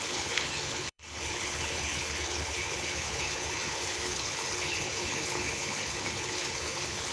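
Potato and egg curry sizzling steadily as it fries in a pan, its masala being cooked down so the eggs cook through. The sizzle breaks off for a moment about half a second in, then carries on.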